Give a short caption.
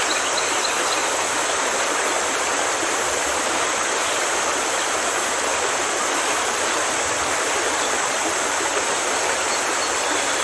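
Steady rush of running water, even and unchanging throughout.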